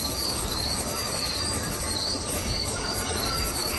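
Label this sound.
pencil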